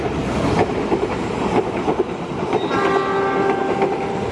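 Passenger train passing at speed, its wheels rumbling and clicking over the rail joints, with a locomotive horn blast of about a second starting about three seconds in.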